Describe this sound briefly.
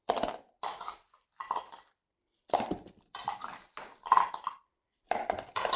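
Wrapped sweets dropped from a ladle, rattling and crinkling as they land in and around a bowl, in short irregular bursts.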